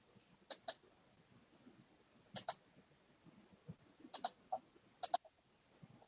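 Computer mouse clicking: four quick paired clicks spaced one to two seconds apart, with one weaker single click between the last two pairs.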